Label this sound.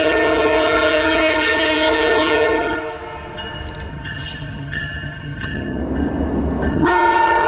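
train horn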